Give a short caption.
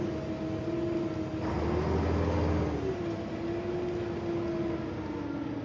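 Volvo Olympian double-decker bus's diesel engine heard from the top deck.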